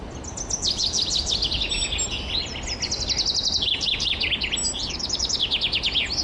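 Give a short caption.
Forest songbirds singing.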